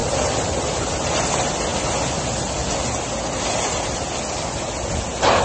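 Hurricane wind gusting through trees, a steady rushing noise with wind buffeting the microphone. A stronger gust comes near the end.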